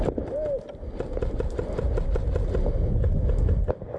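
Movement noise on a body-worn camera: footsteps and brushing through grass and bushes, with a steady low rumble of wind and handling on the microphone and many light clicks. A short hum rises and falls about half a second in.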